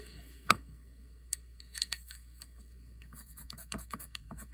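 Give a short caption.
Derwent Inktense watercolour pencil scratching faintly on paper in quick, short colouring strokes.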